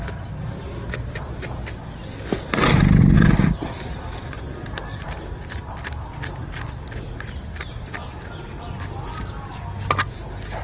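Small metal hand tool scratching and picking at loose potting soil around cacti, giving many faint clicks. About two seconds in, a loud, low sound of unclear origin lasts about a second, rising and then falling away.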